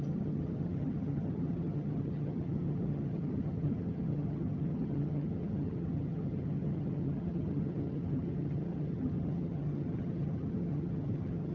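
Steady low drone of a Boeing 787-9 passenger cabin in cruise flight: engine and airflow noise heard from inside the cabin, unchanging throughout.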